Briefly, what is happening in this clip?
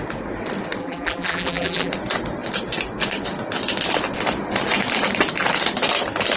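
Plastic packaging crinkling and rustling as it is handled, a run of irregular crackles.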